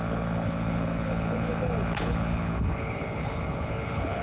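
Small portable air compressor running with a steady buzzing hum while pressurising a water bottle rocket; a little over two seconds in, a single sharp pop as the rocket is released and launches, and the compressor's low hum cuts off just under a second later.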